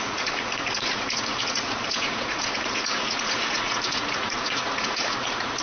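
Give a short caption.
Dog crunching and chewing a dog biscuit.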